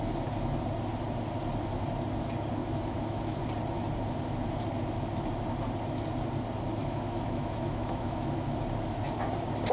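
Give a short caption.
Stew pot of beef chunks boiling steadily in their juices, a constant bubbling.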